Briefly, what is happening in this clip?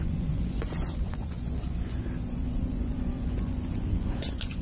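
Water trickling and sloshing around a mesh keepnet of crucian carp in the shallows at the bank, with a few sharp knocks.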